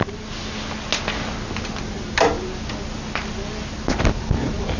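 Scattered clicks and light knocks from the Sansui XR-Q9 turntable's controls and mechanism, about seven in five seconds, with three close together near the end, over a faint steady hum.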